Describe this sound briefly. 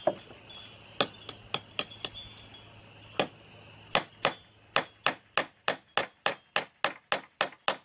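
Claw hammer driving nails into old weathered cedar shingle boards: a few scattered blows.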